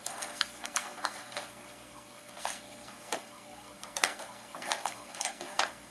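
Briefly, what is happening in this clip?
Irregular light clicks and taps, a dozen or so sharp ones, from metal multimeter probe tips touching and shifting on the pins of a TV's LED backlight strip connector during a strip test.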